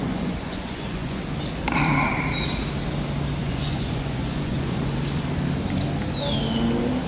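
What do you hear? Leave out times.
Small birds chirping.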